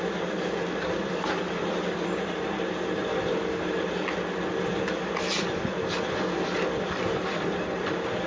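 Steady low hum of room tone, with a few faint light taps and rustles as paper cones are handled and pressed onto a cardboard base.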